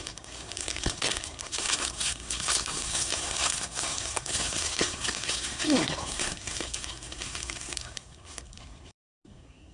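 Plastic bubble-lined mailer crinkling and rustling as it is torn open and handled, a dense run of irregular crackles.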